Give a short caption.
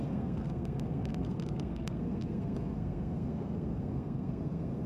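Steady cabin noise of a jet airliner climbing out, the engines and rushing air heard from inside by a window seat.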